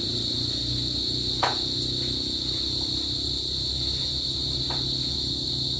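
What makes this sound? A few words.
insects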